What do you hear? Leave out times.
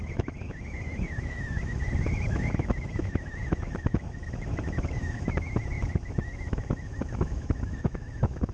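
Riding motorcycle at speed: wind buffeting the helmet or body-mounted microphone over a low engine and road rumble.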